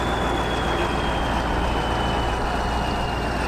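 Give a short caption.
Kirovets K-700A tractor's V8 diesel running steadily under load while pushing and compacting silage.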